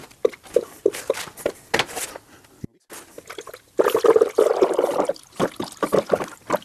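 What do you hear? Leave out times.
Green coolant glugging out of a plastic jug into a funnel on a radiator filler neck, in uneven gulps as air bubbles back into the jug.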